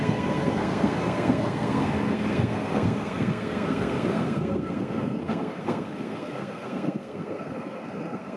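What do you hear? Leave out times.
Northern Class 331 Civity electric multiple unit moving past at close range: the noise of its wheels on the rails.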